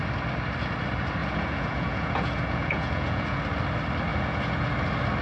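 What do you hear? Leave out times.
Tractor engine running steadily as it pulls a New Holland round baler through a hay windrow, the tractor and baler growing louder as they draw closer.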